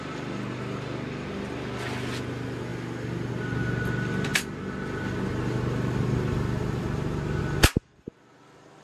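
.177 air rifle being readied, with a single latching click about four and a half seconds in, then one sharp shot near the end as a pellet is fired over the chronograph. A steady low hum lies underneath until the shot.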